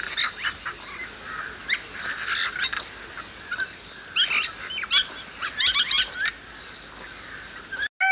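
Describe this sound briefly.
Bird calls in several short spells.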